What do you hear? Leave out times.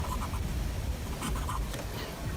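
Pelikan M805 fountain pen's 18k gold medium nib writing on notebook paper: a faint sound of the nib gliding across the page, smooth with a little feedback but not scratchy.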